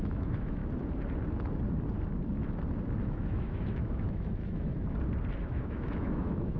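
Steady wind rush on the microphone with road noise from a moving vehicle, with a brief louder whoosh right at the end.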